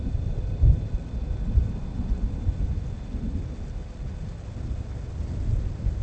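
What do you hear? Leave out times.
A deep, uneven rumble, like distant thunder.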